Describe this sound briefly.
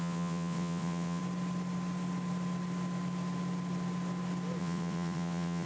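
Tow boat's inboard engine running steadily at towing speed, a loud even drone with a faint high whine above it and the rush of wind and water.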